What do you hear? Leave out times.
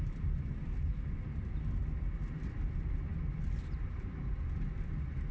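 Car driving along a country road: a steady low rumble of engine and tyres on the tarmac.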